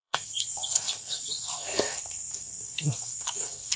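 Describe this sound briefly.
Steady high-pitched drone of insects, with many light, scattered clicks of a spoon against an enamel plate during eating.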